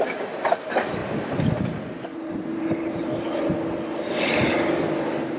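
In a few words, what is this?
train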